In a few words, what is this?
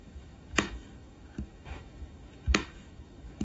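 laptop click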